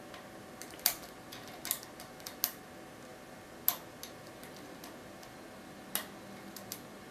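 Lock pick working the pins of a brass Abus E5/C83 euro cylinder against a tension wrench: irregular sharp metallic clicks, about a dozen, a few of them much louder than the rest.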